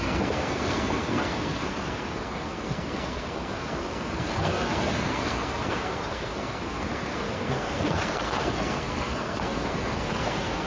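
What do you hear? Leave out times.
Sea surf.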